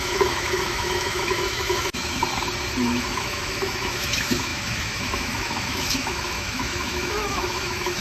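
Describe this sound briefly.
Tap water running steadily from a faucet into a sink while a newborn's hair is rinsed under the stream.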